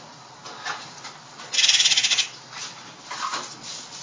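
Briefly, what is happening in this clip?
Eurasian magpies giving harsh chattering rattle calls, a dozen or so short bursts at irregular intervals, typical of magpie alarm chatter at a predator.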